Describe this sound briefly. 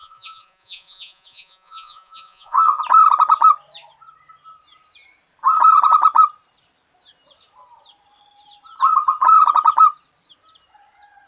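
Zebra dove (perkutut) cooing.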